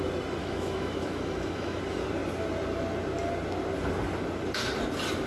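New York City subway train heard from inside an R188 car on the 7 line, running with a steady low rumble and a faint motor whine as it pulls into a station. A couple of short sharp hissing noises come about four and a half seconds in.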